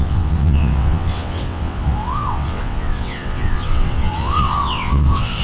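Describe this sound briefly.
Birds calling outdoors.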